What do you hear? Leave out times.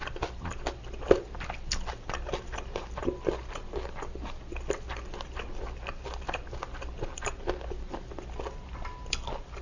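Close-miked eating of abalone mulhoe, cold raw abalone with vegetables and noodles in a spicy broth: steady crunching and wet chewing with many small irregular clicks.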